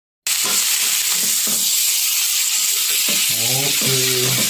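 Perkasam (fermented fish) frying in a wok, a loud steady sizzle, stirred with a metal spatula. It starts abruptly after a moment of silence.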